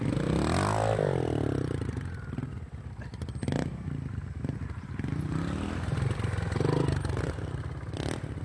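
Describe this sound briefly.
Trials motorcycle engines running at low revs through slow dirt turns.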